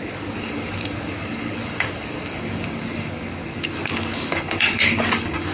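Small plastic clicks and taps from handling multimeter test-lead probes: one click about two seconds in, then a cluster of sharper clicks a little before and around the five-second mark, over a steady low hum.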